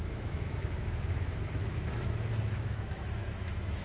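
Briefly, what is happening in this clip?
Steady low background hum.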